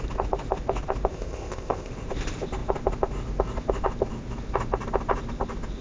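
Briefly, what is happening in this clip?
Chalk on a blackboard: scattered scratching strokes as guide lines are ruled along a straightedge.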